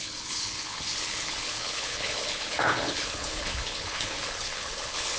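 Two eggs poured into hot oil in a wok, sizzling with a steady frying hiss that sets in just after the pour. There is one brief, sharper sound about three seconds in.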